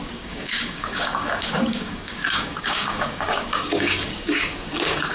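Pet monkey chewing a piece of peeled fruit: faint, irregular crisp crunches, a dozen or so.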